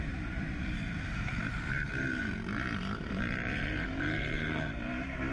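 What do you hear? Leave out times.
Onboard sound of a motocross bike's engine at race pace, revving up and falling off again and again over the dirt track.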